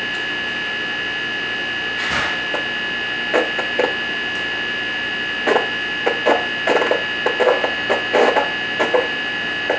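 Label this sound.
hum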